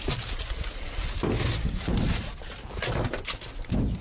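Footsteps crunching through dry leaf litter, several irregular steps.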